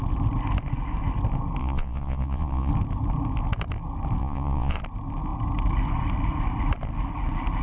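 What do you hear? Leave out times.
Steady wind rumble on the microphone of a camera mounted on a road bicycle moving at speed, with road noise from the tyres on asphalt.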